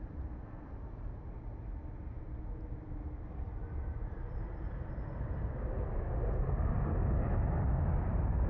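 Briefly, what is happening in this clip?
Jet engines of an ANA Boeing 787 (Rolls-Royce Trent 1000) rumbling steadily as the airliner comes in on final approach and touches down.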